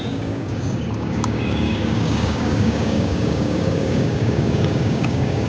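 Steady low rumble of motor vehicle noise, with a couple of small clicks from hands working the motorcycle's plastic instrument cluster.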